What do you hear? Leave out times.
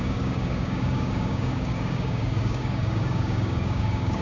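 A 2006 Ford Focus's four-cylinder engine idling steadily.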